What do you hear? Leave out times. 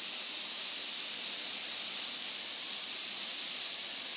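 A steady, loud rushing hiss of air or gas.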